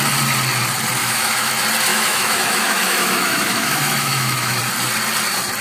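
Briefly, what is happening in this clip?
Hand-cranked 3D-printed plastic gearbox with a 512:1 ratio whirring loudly as its gear train spins at high speed.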